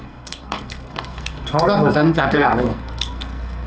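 Metal spoons clinking and scraping against plates while scooping chatpate, a scatter of short sharp clicks. A person's voice sounds for about a second in the middle.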